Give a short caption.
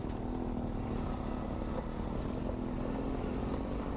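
Bajaj Pulsar NS200 single-cylinder engine running at a fairly steady note while riding over a rough gravel track, under a heavy steady rush of wind noise on the microphone.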